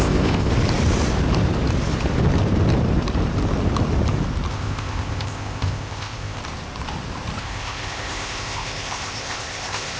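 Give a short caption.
Horses' hooves clip-clopping on a paved street, many strikes in quick succession, over the low steady running of a vehicle engine.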